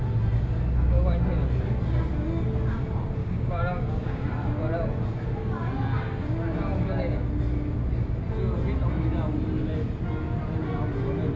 In convenience stores inside, Air conditioning, sound, Hot weather
Sony PCM D50+ Soundman OKM II
New Taipei City, Taiwan